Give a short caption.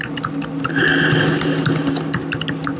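Computer keyboard being typed on: irregular keystrokes in quick runs as a server name is entered, over a faint steady low hum.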